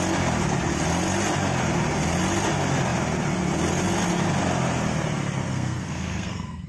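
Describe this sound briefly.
Honda Vario 125 scooter engine revved up and down in waves, its pitch rising and falling. The engine is being run hot to test whether the coolant still boils over after a radiator repair.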